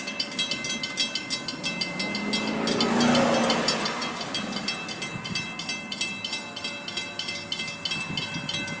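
Railroad grade-crossing warning bell ringing with rapid, even strikes, the crossing signal activated for an approaching train. A car passes about three and a half seconds in.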